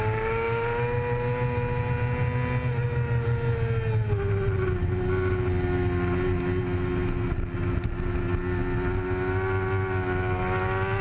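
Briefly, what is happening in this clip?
Racing sport bike's engine heard from an onboard camera at full race pace.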